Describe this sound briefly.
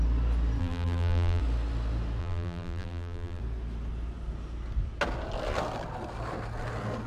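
Skateboard wheels rolling over rough pavement, with a few sharp knocks of the board over a low steady rumble.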